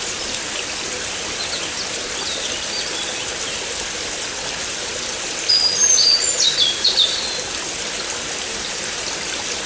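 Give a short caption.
A stream running steadily.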